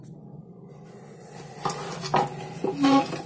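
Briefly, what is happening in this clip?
Sheet-metal case and detector housing of an RZBA-04-04M radiometer rattling and clinking as it is handled by hand.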